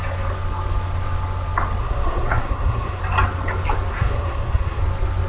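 Bible pages being turned: scattered soft rustles and small ticks of paper, over a low steady hum.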